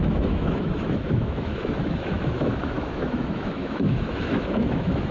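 River water rushing and splashing around a kayak moving through a choppy riffle, with wind buffeting the microphone.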